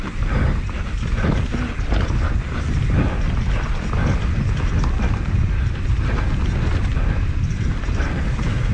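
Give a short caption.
2019 YT Capra full-suspension mountain bike descending a rough trail: continuous tyre and trail noise with frequent knocks and rattles from the chain and suspension, and wind rumbling on the microphone.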